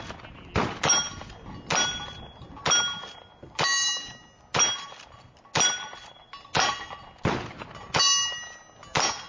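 A string of about ten gunshots at roughly one a second, each answered by the ring of a struck steel target, as a cowboy action shooter works through a stage.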